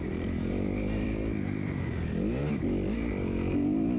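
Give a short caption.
Kawasaki 250F motocross bike's single-cylinder four-stroke engine, heard on board, revving up and down over and over as it is ridden around a dirt track.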